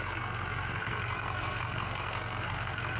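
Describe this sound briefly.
2005 Ford F-350's 6.0 L Power Stroke V8 turbo-diesel idling steadily, a low even hum with a fast diesel rattle over it.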